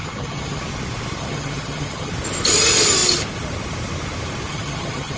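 Cordless drill with a step bit running in one short burst of under a second, about two and a half seconds in, biting into brittle old plastic.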